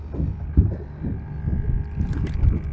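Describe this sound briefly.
A freshly caught spotted seatrout swung aboard on the line and handled, with its popping-cork rig hanging below.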